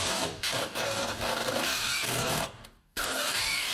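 Cordless drill/driver driving screws into a wall panel. The motor runs in several bursts, its whine rising and falling, with a short stop about three seconds in before a final longer run.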